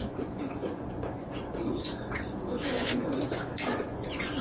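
Eating sounds of black bean noodles eaten with chopsticks: a scatter of short, sharp clicks and wet slurps, more of them in the second half.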